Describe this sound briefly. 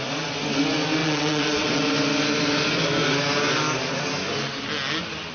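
Several motoball motorcycles revving and accelerating over a wet pitch.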